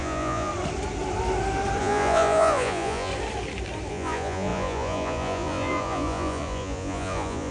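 Radio-controlled model speedboats running on a pond, their motors giving a whine that holds and shifts in pitch, loudest about two seconds in, with people talking in the background.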